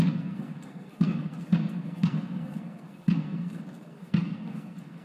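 Marching band's bass drum beating time, about one stroke a second with an occasional extra stroke in between, each boom ringing on in the large hall.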